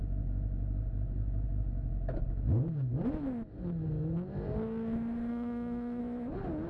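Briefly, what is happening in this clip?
Engine of a BRC CM05 Evo sports prototype heard from the cockpit during a hillclimb run.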